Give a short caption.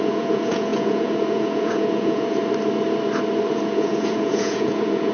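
Ink pen drawn along a T-square on paper: several brief scratchy line strokes, spaced irregularly, over a steady low hum.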